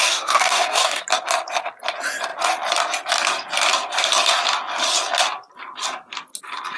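A hand rummaging among unwrapped chewy candies in a plastic bowl: a quick run of scraping and clicking that thins out about four and a half seconds in.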